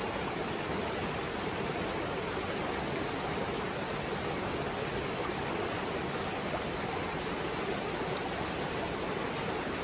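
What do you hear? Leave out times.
Small rocky mountain stream running steadily over a low cascade and riffles, an even, unbroken rush of water.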